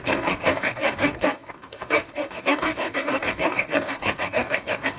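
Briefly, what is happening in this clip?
SOG Paratool multi-tool worked rapidly back and forth on wood: a steady rasping in long runs, broken by short pauses.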